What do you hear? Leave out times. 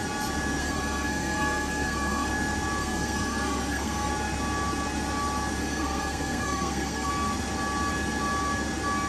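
Fire truck reversing with its backup alarm beeping over and over, over a steady low engine hum.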